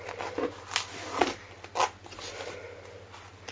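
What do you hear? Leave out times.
Hands handling lace fabric and a paper journal on a cutting mat.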